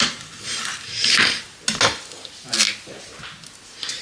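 A kitchen knife slicing through peaches and knocking on a plastic cutting board: about four short, sharp knocks at uneven intervals.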